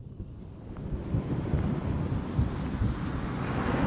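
A low rumbling rush of noise fading in from silence and building steadily, loudest about three and a half seconds in, with a few faint clicks on top.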